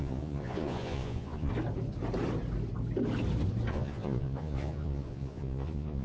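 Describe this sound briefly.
A small boat running over a light swell: a steady low motor hum under wind rush on the microphone.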